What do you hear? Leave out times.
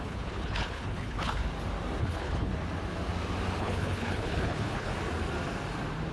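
Road traffic on a city street.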